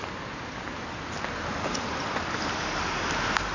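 Steady outdoor street background noise with a few faint clicks as the handheld camera is moved about.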